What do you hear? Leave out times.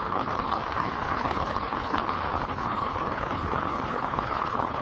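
Heavy rain falling steadily on wet pavement: a constant, even hiss with no let-up.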